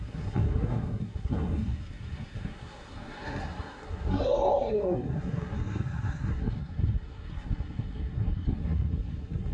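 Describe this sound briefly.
Wind buffeting the camera microphone in a steady low rumble, with waves washing on rocks underneath.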